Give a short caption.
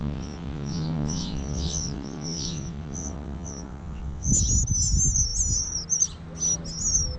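Nestling birds begging inside a birdhouse, a continuous run of rapid high chirps.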